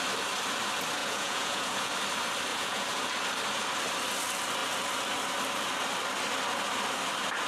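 Raw chicken drumsticks sizzling steadily in a hot electric cooker pot, with a couple of light clicks near the end.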